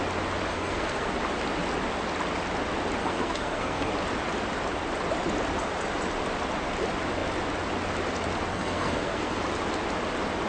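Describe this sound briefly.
Steady rush of river water pouring over a dam spillway.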